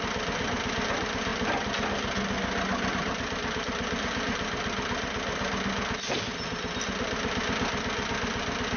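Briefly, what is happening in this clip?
1949 John Deere BW tractor's two-cylinder engine running steadily while working a front loader.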